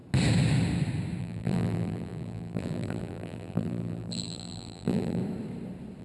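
A volleyball being struck over and over during a rally in a reverberant gymnasium: about six sharp hits roughly a second apart, each ringing on in the hall's echo, the first the loudest.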